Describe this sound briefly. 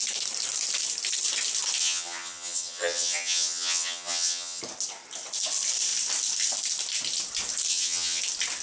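Liquid splashing steadily onto a wooden floor: a continuous hissing spatter with many small splashes.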